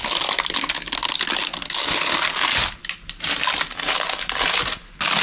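Baking paper crinkling and rustling as it is pulled and peeled back from around a baked pie, in uneven spells with brief lulls around the middle and near the end.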